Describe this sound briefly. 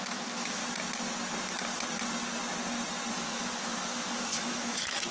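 Electric kettle heating toward the boil.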